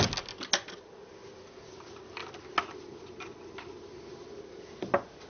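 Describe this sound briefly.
Handling noise from a camera being moved around.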